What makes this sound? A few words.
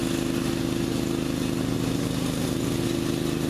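lawn tractor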